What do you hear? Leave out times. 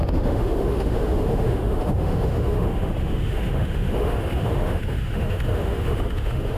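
Loud, steady wind rumble on the microphone of a mountain bike moving at speed.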